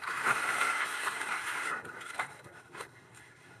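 Hands clearing empty foil trading-card pack wrappers and cards off a table mat: a dense crinkling, scraping rustle for about two seconds, then scattered lighter scrapes and taps.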